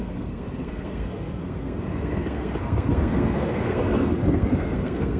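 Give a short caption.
Train passing close by on the tracks.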